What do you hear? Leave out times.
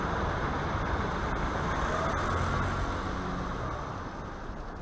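Road traffic noise in an underpass.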